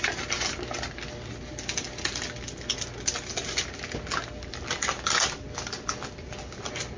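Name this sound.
plastic packaging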